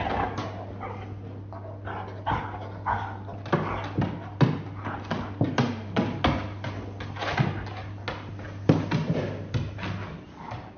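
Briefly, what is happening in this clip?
A large dog playing rough with a cat: the dog's claws click and scrabble on wooden floorboards, mixed with short dog vocalisations.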